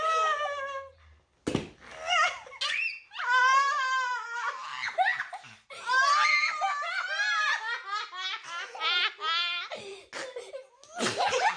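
A woman and a young child laughing hard, in long high-pitched peals broken by quick repeated bursts. There is a brief sharp knock about two seconds in and another near the end.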